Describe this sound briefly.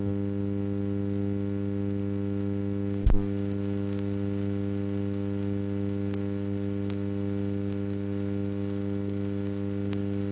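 Steady electrical mains hum, several even tones stacked one above another.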